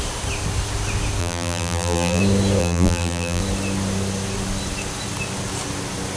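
Outdoor ambience: a steady low hum, with short high chirps repeating every half second or so and one brief click about two and a half seconds in.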